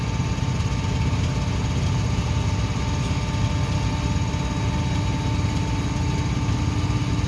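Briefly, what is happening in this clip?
CSX diesel locomotive engine running steadily close by, beside a loaded coal train, with a low hum and a steady drone throughout.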